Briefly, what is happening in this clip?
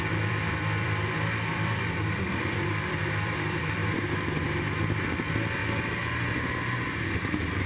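IMCA Stock Car's V8 engine running hard at race speed, heard from inside the cockpit, with its note rising and falling a little as the throttle comes off and back on through the turns.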